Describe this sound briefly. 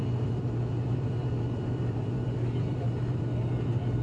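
ATR 72-500 turboprop engines heard from inside the cabin, their whine rising as power is brought up for the takeoff roll.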